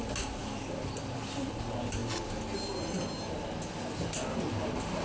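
Whirlpool Supreme Care washing machine running its demo mode: a low steady hum with scattered clicks, and a short run of faint high beeps about three seconds in.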